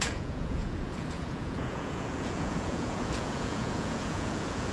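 Steady rushing of churning white water pouring through a spillway, with one sharp click about a third of half a second in.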